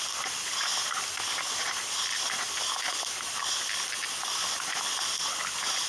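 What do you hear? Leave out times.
Footsteps crunching and swishing through dry grass, an irregular run of short crackles.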